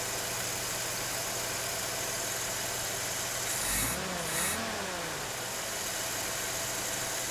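1981 Jeep CJ7 engine idling on a Weber 32/36 carburetor while its idle mixture screw is being adjusted for the highest vacuum reading, at about 20. The idle is steady, with a brief rise and fall in pitch about three and a half seconds in.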